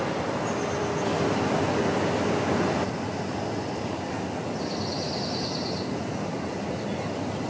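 Steady outdoor background noise: an even rushing hiss with a faint hum that stops a little under three seconds in. A short, fast-pulsed high trill sounds about five seconds in.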